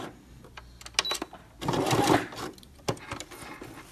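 Domestic sewing machine running in a short burst about two seconds in, with sharp mechanical clicks before and after: backstitching to lock the end of a seam in felt.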